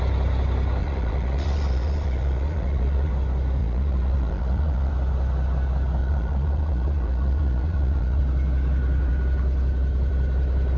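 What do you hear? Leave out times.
Heavy diesel truck engine idling steadily, a constant low rumble.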